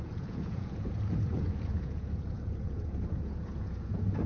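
A boat's engine running with a steady low rumble, with wind buffeting the microphone.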